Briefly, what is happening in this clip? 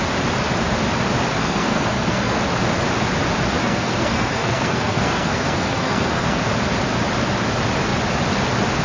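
Steady rushing of river white water, an even hiss-like noise that does not change.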